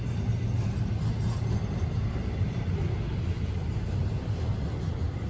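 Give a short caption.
Florida East Coast intermodal freight train rolling past: a steady low rumble from the train on the rails.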